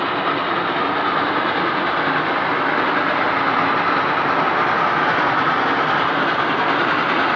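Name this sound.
train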